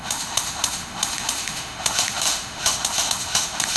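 Airsoft guns firing in a skirmish: scattered sharp pops, some in quick strings of several shots.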